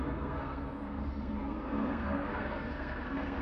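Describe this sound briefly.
Red light helicopter flying past, its rotor and engine a steady drone with a low rumble and slight swells in loudness.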